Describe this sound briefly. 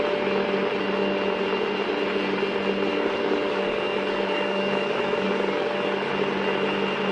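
A steady, even drone of hiss and hum with a few held tones, unchanging throughout.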